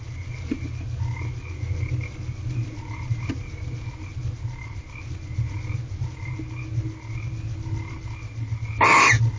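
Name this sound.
frogs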